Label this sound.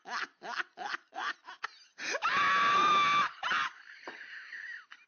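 laughter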